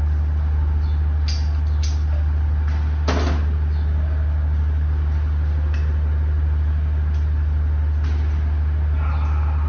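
A steady low hum under a few light clicks, with one sharper knock about three and a half seconds in, from an oil can and a piston being handled.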